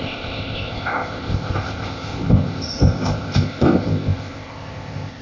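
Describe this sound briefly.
Knocks and clatter of a carved wooden panel being handled, over a rumbling, rattling workshop noise.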